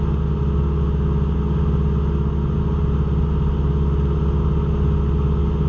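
Cessna 172's engine and propeller droning steadily in cruise flight, heard through the cockpit intercom, with a single click at the very start.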